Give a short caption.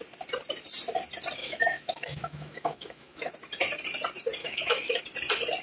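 Raindrops and drips tapping in a quick, irregular ticking.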